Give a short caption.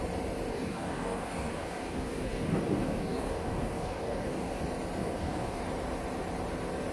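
Large crawler crane's diesel engine running steadily as the crane slowly lowers a suspended load.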